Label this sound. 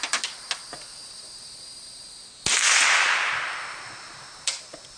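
rifle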